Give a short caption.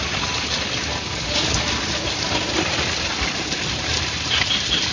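Water trickling and flowing down a small rocky stream into a garden pond, under an irregular low rumble.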